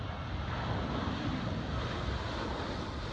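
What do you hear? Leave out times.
Jet airliner taking off and climbing: a steady jet engine roar with a strong low rumble.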